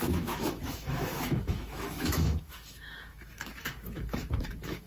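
A box being set down with a knock, followed by rustling and handling noise and a second knock about two and a half seconds in, then faint scattered clicks.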